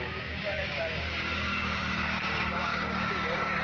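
Steady low engine hum in the background, with faint distant voices.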